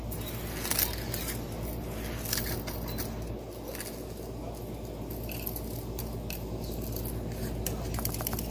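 Light clicks and small rattles of cat toys being nosed and stepped among by a kitten on carpet, over a steady low hum.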